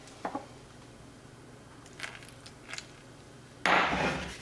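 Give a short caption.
Hands kneading and squeezing corn masa dough in a glass bowl: soft squishing and rubbing strokes with light knocks against the glass.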